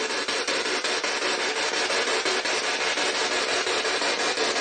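A spirit box, a radio sweeping rapidly through stations, giving a continuous loud hiss of static. Regular clicks break the hiss several times a second as it jumps from channel to channel.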